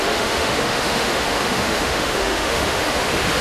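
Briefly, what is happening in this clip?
Ocean surf breaking and washing up the beach.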